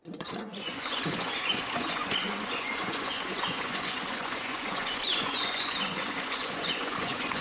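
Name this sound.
pouring water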